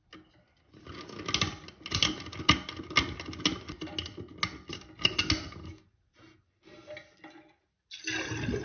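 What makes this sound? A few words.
toilet flush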